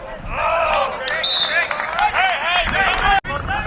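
Several voices shouting and calling out during a lacrosse game, with a few sharp knocks among them. The sound cuts out for an instant near the end.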